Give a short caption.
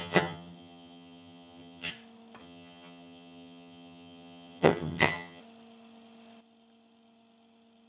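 MIG welder arcing on a steel handle in a series of crackling bursts, some long and some short tack-like ones in quick runs, with the welder's steady hum between them.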